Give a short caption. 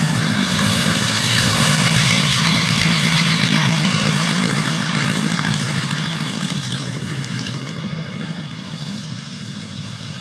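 SE5a biplane's Wolseley Viper V8 engine and propeller passing low.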